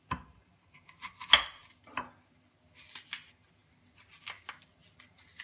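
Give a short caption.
A metal-shafted apple corer being worked into a Bramley apple: a scattered series of sharp clicks and knocks against the ceramic baking dish and wooden chopping board.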